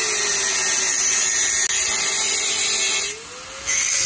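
Handheld angle grinder with a cut-off disc cutting through a steel motorcycle exhaust pipe: a steady motor whine under a harsh hissing grind. A little past three seconds in the grinding stops briefly and the whine rises in pitch, then the cut resumes.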